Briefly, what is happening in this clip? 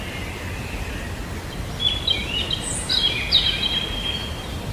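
Birds singing.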